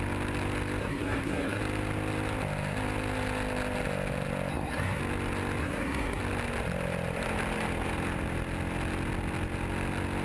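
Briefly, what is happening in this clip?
Winged dirt-track sprint car's engine running hard through a heat race, heard from the cockpit. Its pitch drops and climbs back several times as the throttle is lifted and reapplied for the corners.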